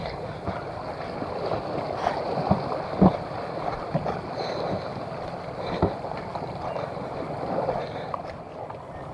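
Footsteps crunching and squelching over wet, weed-covered reef rocks, with small waves washing against the rocky shore. A few sharper knocks stand out, the loudest about three and a half seconds in.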